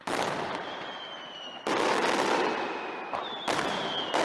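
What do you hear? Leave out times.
Aerial firework shells bursting.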